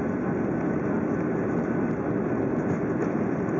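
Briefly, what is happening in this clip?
A Boeing 737's CFM56 turbofan engines at takeoff thrust, heard inside the cabin as a loud, steady noise with a faint high whine, through the takeoff roll and liftoff.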